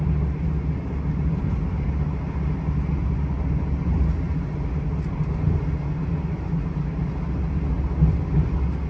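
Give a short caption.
Steady low engine and road rumble heard from inside a moving coach, with a couple of brief knocks.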